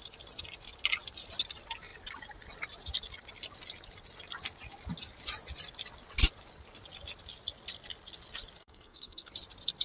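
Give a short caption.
Hot oil crackling and popping around two pieces of battered chicken deep-frying in a miniature clay kadai.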